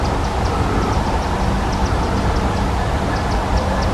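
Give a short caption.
Outdoor ambience: a steady low rumble and hiss.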